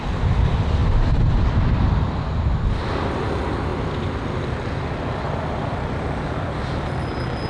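Wind buffeting the microphone over a steady waterfront background of traffic and water noise; the gusts ease about two and a half seconds in, leaving an even hiss.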